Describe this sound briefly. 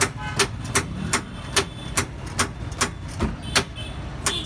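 Knife chopping onion and green capsicum on a steel counter.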